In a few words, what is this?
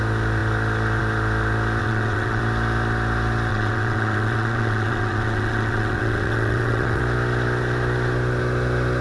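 outboard motor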